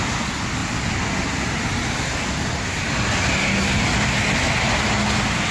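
Road traffic going by steadily, a low rumble that swells louder for a couple of seconds just past the halfway point.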